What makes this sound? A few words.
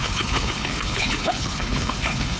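puppy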